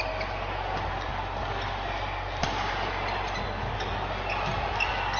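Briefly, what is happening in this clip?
Badminton rally: rackets striking the shuttlecock and shoes squeaking on the court, over a steady hum from the hall.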